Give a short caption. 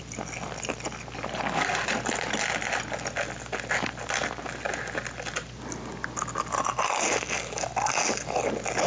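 Close-miked crunching and chewing of deep-fried hanpen fish cake stuffed with cheese, the crisp fried coating crackling between the teeth, with mouthfuls of rice between bites.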